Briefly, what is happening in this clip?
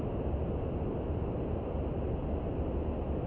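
Steady brown noise: a deep, even hiss with most of its weight in the low end and little treble, holding one level with no change.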